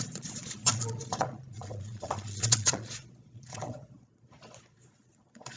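Artificial flowers being handled and their stems pushed into a foam centerpiece: irregular rustling and clicking strokes over a low steady hum that fades out about three and a half seconds in.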